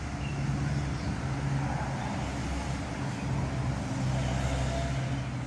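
Steady background rumble of road traffic, with a low, even engine hum running through it.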